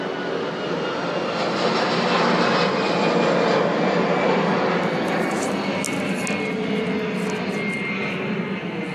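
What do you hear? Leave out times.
Airplane passing low overhead.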